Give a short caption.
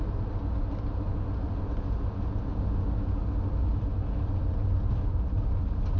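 Ambulance patient compartment on the move: a steady low rumble of engine and road noise.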